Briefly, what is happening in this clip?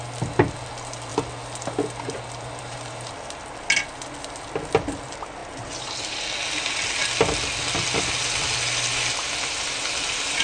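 Food frying in a pan.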